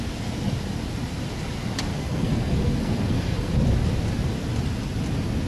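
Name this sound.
thunder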